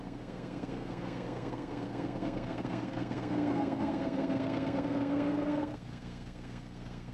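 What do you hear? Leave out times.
Motor grader's diesel engine running under load, growing louder.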